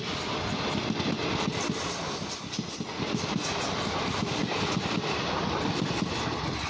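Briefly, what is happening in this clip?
Indian Railways passenger coaches passing close by at speed.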